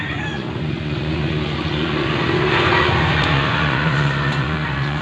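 A motor vehicle's engine running steadily and passing by, growing louder to about the middle and easing off a little afterwards.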